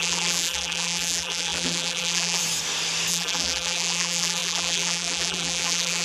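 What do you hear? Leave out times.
Angle grinder running steadily while grinding and cleaning up cut square steel tubing, a motor whine under a high grinding hiss.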